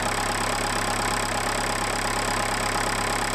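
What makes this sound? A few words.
diesel engine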